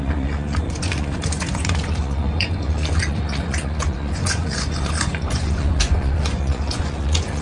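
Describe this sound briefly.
Close-miked eating sounds: chewing, wet mouth smacks and soft clicks from two people eating naan dipped in masala chaap gravy by hand, over a steady low hum.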